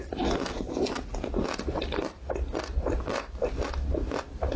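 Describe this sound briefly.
Close-miked eating sounds: teeth cracking the thin chocolate shell of an ice cream bar and chewing it, with many crisp crunches close together.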